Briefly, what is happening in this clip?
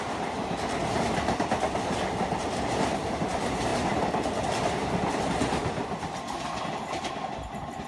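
Passenger train passing at speed.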